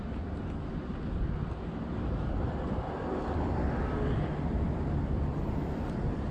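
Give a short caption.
A car passing on a wet road.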